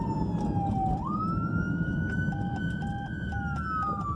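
Emergency vehicle siren in wail mode, heard from inside the cab of the responding fire department vehicle: the tone slides slowly down, jumps back up about a second in, holds high, then slides down again. Engine and road rumble underneath, and four short, evenly spaced beeps in the second half.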